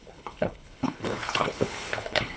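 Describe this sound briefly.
A man gulping a drink straight from a plastic bottle.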